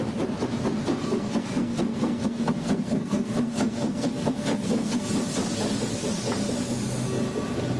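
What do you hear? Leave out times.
Harz narrow-gauge 2-10-2T steam tank locomotive passing close under power, with quick, even exhaust beats and the hiss of steam from its open cylinder drain cocks.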